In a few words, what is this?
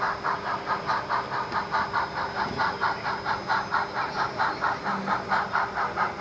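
model steam locomotive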